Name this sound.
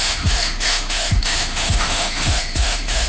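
spray can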